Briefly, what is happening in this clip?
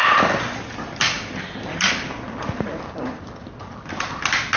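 Plastic water bottle knocked and crinkled by playing puppies: a scattering of sharp knocks and crinkles at uneven intervals.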